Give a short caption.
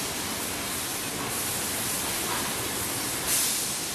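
Automatic car wash's big rotating brushes spinning and scrubbing a car's front amid spraying water: a steady rushing hiss.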